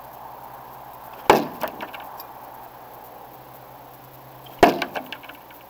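Two throwing knives striking a wooden plank target, about three seconds apart. Each hit is a sharp, loud impact followed by a few quick smaller clicks.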